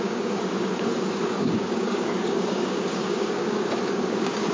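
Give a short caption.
A colony of Italian honeybees buzzing steadily, the dense hum of many bees around an open hive just stocked from a package.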